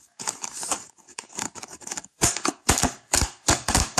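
Plastic slime-container lid being pressed and snapped onto the tub: a string of sharp plastic clicks and knocks, soft at first, then about eight loud ones in quick succession in the second half.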